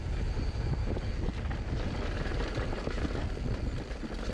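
Mountain bike riding down a dirt trail, heard through an action camera's microphone: a steady low rumble of wind and tyres with many small knocks and rattles from the bike.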